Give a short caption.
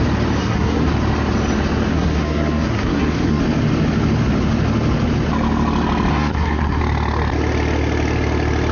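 Truck engine idling steadily.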